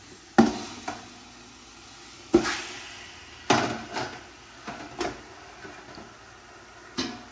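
Large pieces of raw pork hock dropped one after another into a big stainless steel stockpot, each landing with a heavy thud on the metal. There are three loud thuds and several lighter knocks between them.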